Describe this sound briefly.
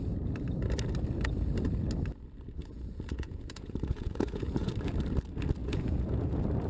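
Mountain bike rolling over a gravel dirt track, heard through a handlebar-mounted camera: a constant low rumble with many small rattles and clicks, and wind buffeting the microphone.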